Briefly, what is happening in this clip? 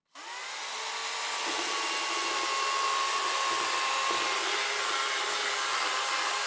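Electric circular saw starting up and cutting through a wooden board, its motor running with a steady whine.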